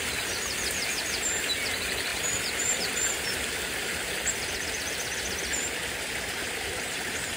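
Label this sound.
stream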